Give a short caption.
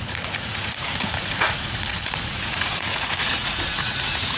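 Plastic bag packaging crinkling and crackling as it is handled, cut with scissors and torn open by hand, with many irregular crackles throughout.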